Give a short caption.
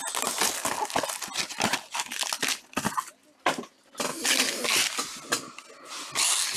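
Plastic wrapping being torn off a sealed box of trading cards and crumpled in gloved hands, in irregular crinkling rustles with short pauses.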